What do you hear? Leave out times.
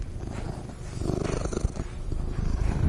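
Domestic cat purring close up.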